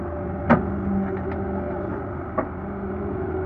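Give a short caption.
Diesel engine of a Doosan 140W wheeled excavator running steadily while it digs, with several short sharp knocks over the engine.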